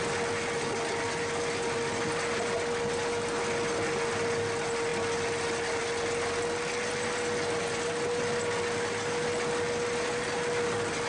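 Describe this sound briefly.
Tractor-drawn pumpkin harvester running steadily as pumpkins are fed through it: a dense mechanical noise with a constant high-pitched whine.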